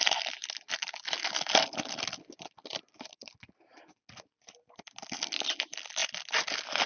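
Trading-card pack wrapper crinkled and torn open by hand, in two long bouts of crackling: the first starts just after the beginning and the second starts a little past halfway.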